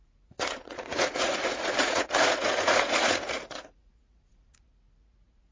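Loose plastic LEGO minifigures clattering as a hand rummages through a plastic bin of them, a dense rattle of many small clicks for about three seconds, then one small click.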